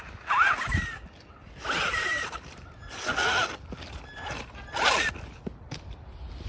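Toy RC buggy driven in short throttle bursts on wet asphalt: its small electric motor whines, dipping and rising in pitch with each burst, along with a hiss from the tyres. There are four bursts about a second apart.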